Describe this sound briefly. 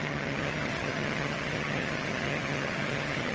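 Water pouring over a low fall into churning white water: a steady, unbroken rushing.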